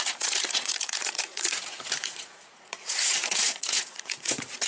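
Clear plastic wrapper crinkling loudly in quick bursts as it is handled and pulled off a cardboard baseball-card hanger box, with a short pause about halfway through.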